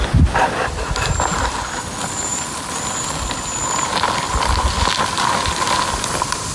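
Hot water poured from a titanium mug into a foil freeze-dried meal pouch, with handling knocks and clicks; a single thump about half a second in is the loudest sound.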